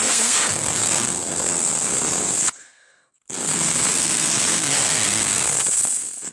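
Two long, loud, rough blasts of mock fart noise made right on the phone's microphone, the second starting about a second after the first stops.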